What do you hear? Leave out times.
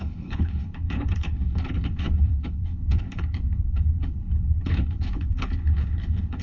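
Scattered small clicks and rattles as a sealed lead-acid battery is slid out of a plastic battery-backup housing and the spade connectors are worked off its terminals. A low steady hum runs underneath.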